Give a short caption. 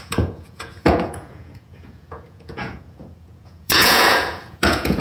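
Pneumatic nail gun firing fasteners through a thin wooden panel into a wooden box.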